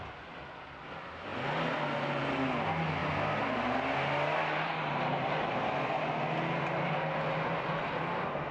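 Suzuki off-road 4x4s, a Samurai and a Vitara, accelerating hard from a race start: engine noise rises sharply about one and a half seconds in, with revs climbing, then holds at high revs and eases slightly near the end.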